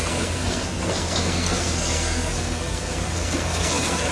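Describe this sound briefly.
A long-reach demolition excavator's engine running steadily under load while its arm breaks and drags masonry rubble, with irregular crashes and scraping of broken brick and concrete.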